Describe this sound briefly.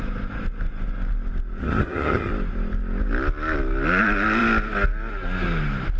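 Honda CRF150 dirt bike's single-cylinder four-stroke engine being ridden hard, revving up and dropping off over and over as the throttle is opened and shut, with the pitch climbing through each gear.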